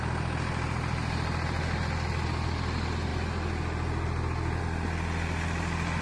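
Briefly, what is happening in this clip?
Ford 3000 tractor's three-cylinder engine running steadily with a low, even hum, its pitch shifting a little a few times as it is driven.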